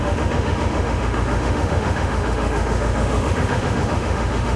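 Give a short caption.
A few light clicks.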